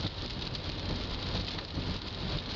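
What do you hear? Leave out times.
Heavy rain falling on a car's roof and windshield, heard inside the cabin, with the steady low drone of the car driving on a wet road.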